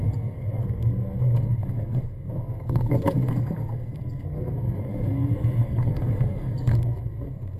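Jeep Grand Cherokee's engine running hard on a rough dirt off-road track, heard from inside the cabin, its note swelling and easing with the throttle. Sharp knocks come through from the rough ground about three seconds in and again near the end.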